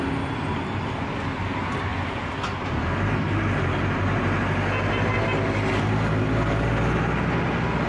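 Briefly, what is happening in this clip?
Air-cooled Deutz F4L912 four-cylinder diesel of an Otokar M-2000 minibus, heard from inside the cab while driving. The engine runs under load.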